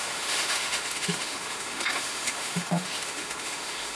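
Noodle water with chopped vegetables boiling hard in a steel pan on a gas stove: a steady bubbling hiss, with two short sharp clicks a little after halfway through.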